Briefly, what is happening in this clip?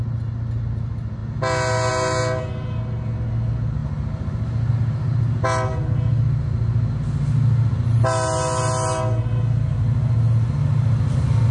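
Diesel freight locomotives, a pair of GP40-2s leading, sound a multi-chime air horn in the grade-crossing pattern: long, long, short, long. Under the horn a steady low engine rumble grows louder as the train draws near.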